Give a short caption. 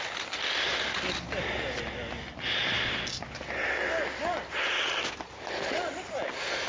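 Footsteps and movement outdoors.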